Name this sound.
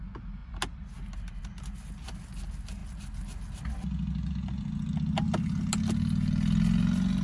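engine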